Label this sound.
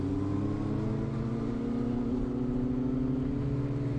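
motorcycle engine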